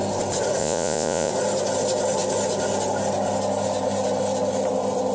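Electric motor of a GDM-06 food slicing machine running with a steady hum.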